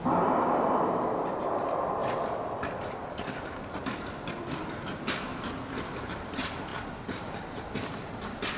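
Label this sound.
ice skates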